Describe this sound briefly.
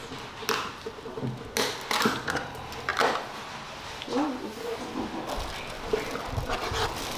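Plastic bag crinkling and rustling, with scattered clicks and knocks of hard crab shells and claws against the sink and pot as live blue crabs are pulled out of the bag by hand.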